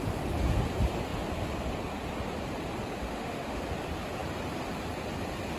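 Ocean surf breaking and washing up the beach as a steady rush, with wind buffeting the microphone in low rumbling gusts, strongest about half a second in.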